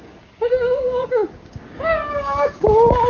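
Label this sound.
human voice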